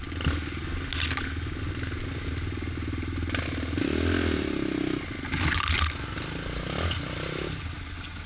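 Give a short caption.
Off-road motorcycle engine running steadily as the bike rides a rough dirt trail.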